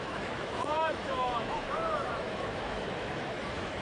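Ballpark crowd ambience with a single sharp pop about a second in, the pitch smacking into the catcher's mitt, followed by a few short calls from voices in the crowd.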